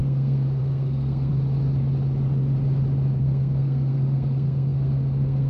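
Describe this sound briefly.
Helicopter in flight heard from inside its cabin: a loud, steady drone with one strong unchanging low hum under the rotor and engine noise.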